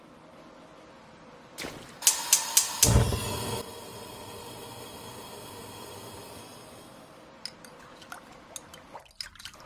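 Gas stove burner being lit: the igniter clicks about four times, the gas catches with a low whoosh, and the flame then hisses steadily for a few seconds. Near the end come a few light clinks of a spoon in the saucepan.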